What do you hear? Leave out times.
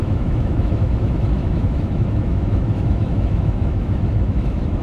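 Car driving at highway speed: a steady, low road noise of tyres, engine and air, with no sudden events.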